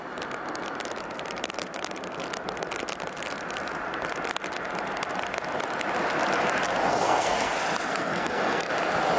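Steam locomotive approaching while still out of view, its exhaust a rushing, crackling noise that grows steadily louder over the last few seconds.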